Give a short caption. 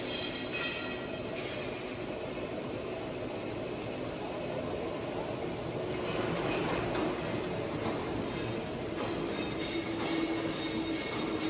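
Paper slitter rewinder running with its paper web feeding through the slitting knives and winding onto rolls: a steady mechanical whir with several humming tones.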